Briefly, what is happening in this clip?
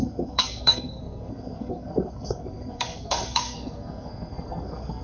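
Hammer blows on a brass drift, bending the tab of a steel locking plate up against a bolt head on a main engine starting air valve: sharp, ringing metal taps in clusters of two or three, about ten in all.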